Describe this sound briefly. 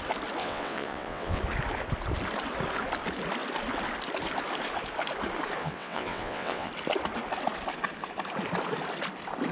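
A person and a Brittany dog wading through a shallow, pebbly stream, water splashing and sloshing with each step.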